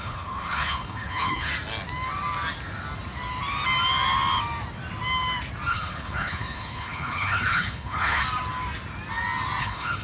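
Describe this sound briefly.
A flock of white domestic geese honking, many short calls overlapping and repeating all through.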